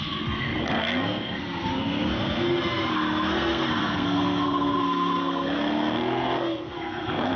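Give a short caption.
Holden VE SS-V Commodore's V8 revving hard, its pitch swinging up and down as it drifts, with the rear tyres skidding and squealing.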